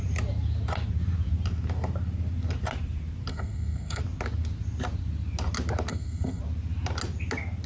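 Open-ended spanner working a car battery terminal clamp nut, metal on metal, giving a dozen or so irregular sharp clicks as the wrench is turned and refitted on the nut. A steady low hum runs underneath.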